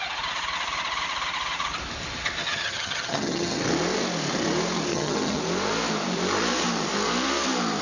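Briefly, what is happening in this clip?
1981 Honda GL1100 Gold Wing's flat-four engine being cranked over.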